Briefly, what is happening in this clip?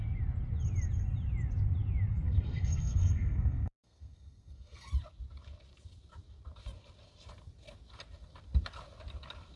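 Small birds chirping, with a series of quick downward-sliding chirps, over a low wind rumble on the microphone.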